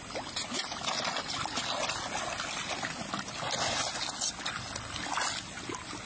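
A dense crowd of river fish thrashing and splashing at the surface around a hand held in the water: continuous, uneven churning splashes and spatters.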